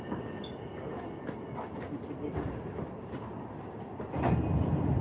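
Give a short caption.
E233-series electric train slowing down.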